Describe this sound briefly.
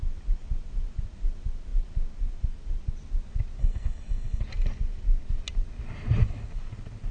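Low, irregular thumping rumble on a chest-worn action camera's microphone.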